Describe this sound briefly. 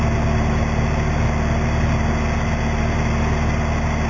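Cessna 172's piston engine and propeller running steadily in level flight, heard from a wing-strut-mounted camera with rushing airflow noise over it.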